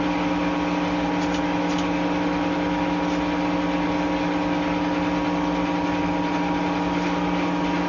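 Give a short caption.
Frick sawmill running at a steady speed, a loud, unchanging machine hum that holds one pitch.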